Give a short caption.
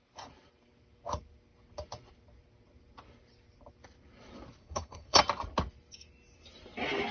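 Scattered clicks and clinks of hand tools and metal parts of a Farmertec MS660 chainsaw being handled during its teardown.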